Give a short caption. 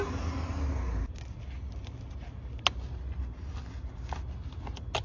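Motor oil pouring from a plastic jug through a plastic funnel into the engine's oil filler.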